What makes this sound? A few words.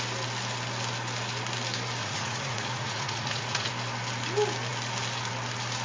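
sizzling food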